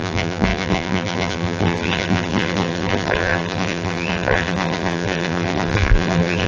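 Irregular footsteps on a dirt track, sharp scuffing steps with the loudest pair about six seconds in. A few short high chirps come between them.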